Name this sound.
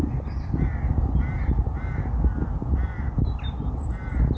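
crow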